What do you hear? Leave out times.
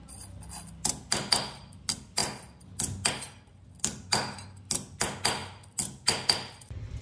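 Hammer striking a steel punch held against the clutch sprocket's steel backing plate on a vise.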